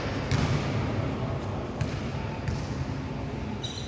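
Indistinct voices in a gymnasium, with a few scattered sharp knocks at the start, about half a second in and about two and a half seconds in.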